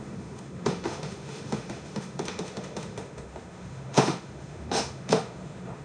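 Scattered light clicks and taps over a faint steady low hum, with three louder clicks close together a little past halfway.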